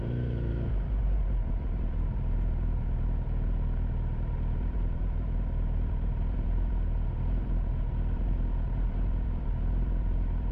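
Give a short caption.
Kawasaki Z900 inline-four motorcycle engine idling steadily at a standstill on its freshly flashed ECU.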